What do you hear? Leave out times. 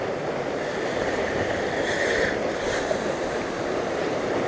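Sea surf washing and breaking over shoreline rocks.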